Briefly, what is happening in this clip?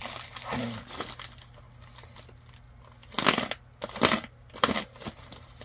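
A padded mailer being torn open and crinkled by hand: irregular rustling with several sharp rips.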